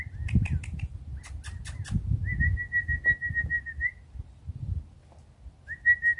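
A person whistling long, steady, slightly wavering notes three times, each ending with a small upward flick. A run of sharp clicks sounds in the first half.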